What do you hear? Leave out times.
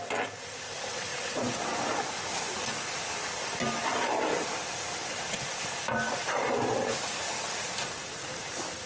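Quails deep-frying in hot oil in a large metal pan, a steady sizzle.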